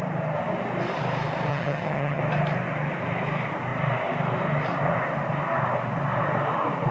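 A steady low engine drone with a hiss above it, and a few faint clicks around the middle.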